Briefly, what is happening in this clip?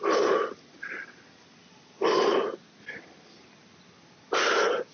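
A man's heavy breathing.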